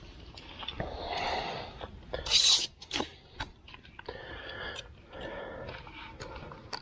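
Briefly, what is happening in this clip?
Handling noise as a landing net and fishing gear are picked up from bankside grass.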